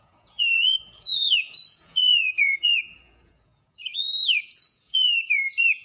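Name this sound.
magpie-robin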